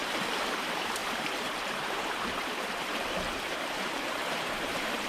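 Fast-moving creek water rushing and splashing close to the microphone, a steady wash of water noise.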